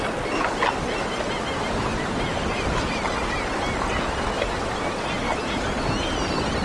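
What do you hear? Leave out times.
River water running steadily.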